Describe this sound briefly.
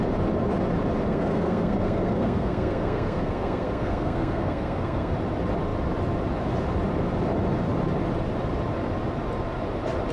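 Keihan Railway electric train running at speed, heard from inside the leading car: a steady rumble of wheels on rail with scattered light clicks.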